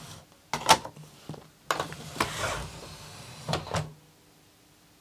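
A CD set into the tray of a Technics SL-PG100 CD player and its motorised disc drawer closing: a few light clicks and knocks, a short mechanical whirr, and two last clicks as the drawer shuts about four seconds in, with the loading mechanism working normally.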